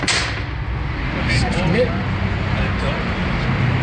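Steady low rumble of street traffic, with one sharp click shortly after the start.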